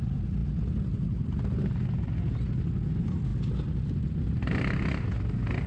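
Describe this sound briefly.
Quad ATV engines running steadily.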